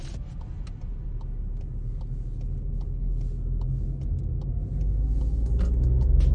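2022 VW Polo Life TSI's 1.0-litre turbocharged three-cylinder engine and road noise while driving, a steady low rumble that grows louder about five seconds in as the car picks up speed.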